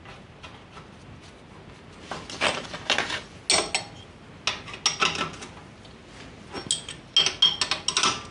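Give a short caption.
A metal ring spanner clicking and clinking against a bolt and the surrounding metal on a Yamaha YBR 125 motorcycle engine as the bolt is worked. It starts with faint light ticks.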